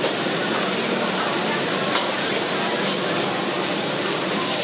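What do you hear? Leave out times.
Greens stir-frying in a hot wok: a steady sizzle with metal spatula scrapes and clicks against the pan.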